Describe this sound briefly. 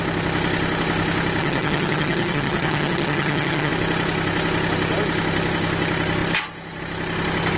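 Kubota three-cylinder diesel engine of a tractor idling steadily.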